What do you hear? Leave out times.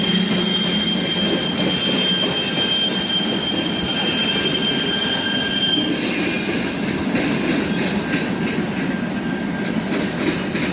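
Freight cars of a long freight train rolling past, their steel wheels rumbling steadily on the rails.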